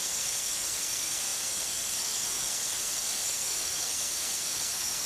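Plunge track saw on a guide rail cutting through a sheet of V-grooved, water-resistant MDF, with a steady, even hiss throughout.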